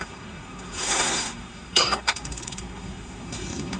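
Steel socket and extension bar clinking onto the oil drain plug under a Hyundai Porter 2 truck: a loud ringing metal clink about two seconds in, then a quick run of lighter clicks, with a brief hiss just before.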